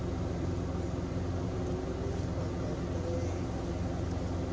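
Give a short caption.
A steady, loud mechanical drone with an unbroken low hum, like a motor or engine running.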